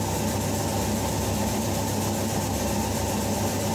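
A motor running steadily with a constant low hum, unchanging throughout.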